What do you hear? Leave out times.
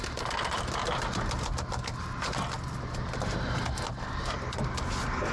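Steady low rumble.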